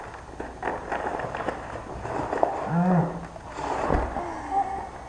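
Crinkling of bubblegum pouches as shredded gum is crammed into mouths, with a few short muffled vocal sounds from full mouths about halfway through and near the end.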